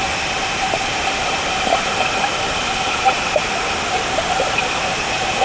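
Steady hiss with faint steady hum tones from an underwater camera's microphone in its housing, with a few faint clicks, the two clearest about three seconds in.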